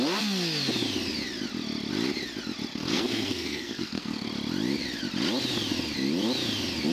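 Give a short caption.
Triumph Daytona 675's inline three-cylinder engine through a LeoVince SBK race exhaust, revved repeatedly on the stand, the pitch rising and falling with each blip of the throttle.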